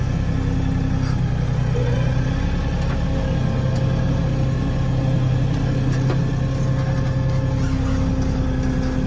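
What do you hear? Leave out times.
An engine running steadily at an even speed: a constant low hum with a steady tone above it, the pitch wavering slightly now and then.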